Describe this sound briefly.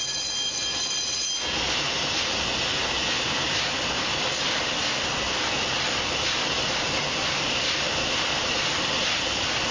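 Paddle steamer's steam engine running steadily in its engine room, a dense, even mechanical running noise.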